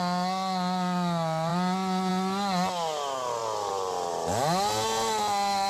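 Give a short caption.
Ported Stihl 026 two-stroke chainsaw running at full throttle in a silver maple log, its pitch wavering under load.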